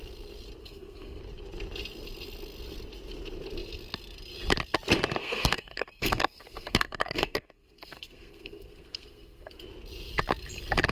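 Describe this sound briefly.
BMX bike rolling over asphalt and concrete.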